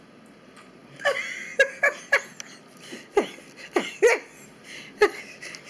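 A person laughing in short, sharp bursts spaced about half a second to a second apart, starting about a second in.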